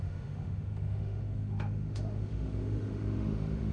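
A motor vehicle engine running nearby, a steady low hum that grows louder after about a second, with two sharp clicks close together about two seconds in.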